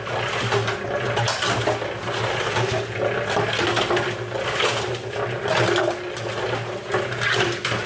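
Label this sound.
cement mixer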